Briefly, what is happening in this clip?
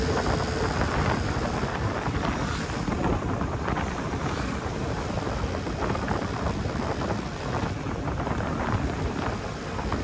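Wind buffeting the microphone on a moving motorcycle, with the engine running underneath.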